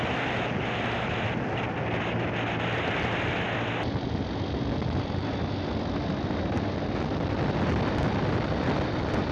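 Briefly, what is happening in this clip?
Wind rushing over the microphone on a moving motorcycle, with the engine's steady low hum underneath.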